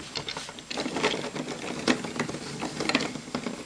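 Hand-cranked 3D-printed plastic differential, its bevel gears clicking and rattling irregularly as the crank is turned.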